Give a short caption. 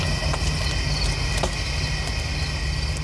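Crickets chirping steadily over a low rumble.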